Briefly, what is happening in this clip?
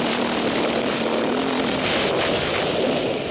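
Dirt bike engine running under load, its pitch rising and falling with the throttle.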